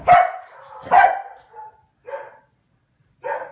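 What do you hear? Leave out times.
A dog barking: three loud barks spread through the clip, with smaller barks between them.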